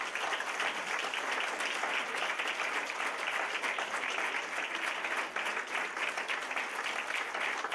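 Audience applauding: many people clapping at once, starting suddenly and holding steady.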